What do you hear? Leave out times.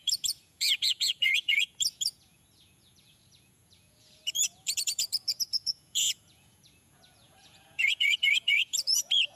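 Orange-headed thrush singing in five bursts of rapid, varied whistled phrases with short pauses between them.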